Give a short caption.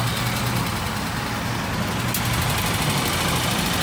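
A vehicle engine running steadily at idle, a low, even sound.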